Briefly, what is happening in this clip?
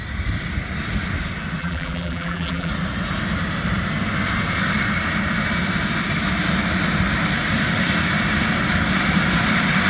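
Eurocopter EC155's Turbomeca Arriel turboshaft engine starting up.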